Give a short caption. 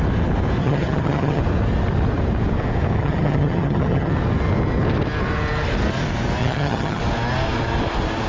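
Wind rushing over a moving camera microphone, mixed with moped engines running at speed.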